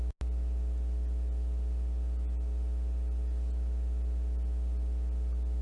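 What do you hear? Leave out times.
Steady electrical mains hum with a buzzy row of overtones, picked up in the recording.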